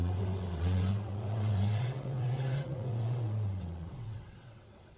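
Off-road 4x4 engine revving hard under load on a steep rocky climb, its pitch rising about one and a half seconds in and falling away near the end, with wheels spinning on loose stone and dirt.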